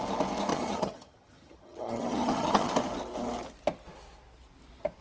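Industrial tabletop sewing machine stitching bias binding onto clear vinyl in two short runs of about a second and a half each, with a pause between, followed by a couple of sharp clicks.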